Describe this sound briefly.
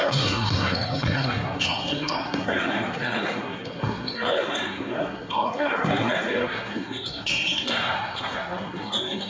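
Basketball game on a hardwood gym court: the ball bouncing and players and onlookers calling out.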